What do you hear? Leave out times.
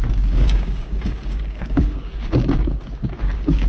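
A mountain bike ridden over rough trail, heard from a camera on the rider or bike: wind rumbles on the microphone while the bike rattles and knocks over the ground.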